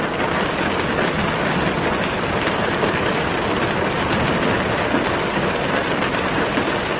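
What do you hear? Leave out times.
Steady, gentle rain falling: an even, unbroken hiss of drops, with a few soft low swells.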